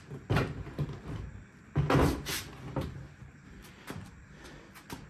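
Knocks and rubbing from handling the plastic tub of removed trunk parts on the scale. The loudest is a longer scraping knock about two seconds in, followed by a few fainter knocks.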